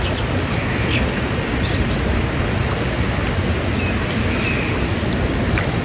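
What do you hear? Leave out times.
Creek water rushing steadily, the stream running high after rain, with a few short high chirps over it.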